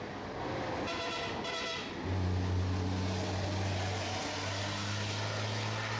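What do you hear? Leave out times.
Dakar racing truck's diesel engine pulling hard up a hill climb, its note breaking off and coming back several times with gear changes.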